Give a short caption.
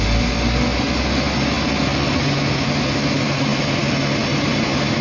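Truck-mounted crane's engine running under load to drive the crane hydraulics as it lifts a heavy steel frame.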